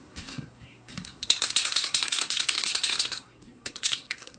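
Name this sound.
clicking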